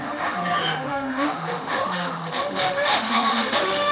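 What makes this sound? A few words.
car engine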